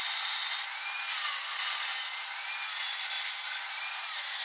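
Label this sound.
angle grinder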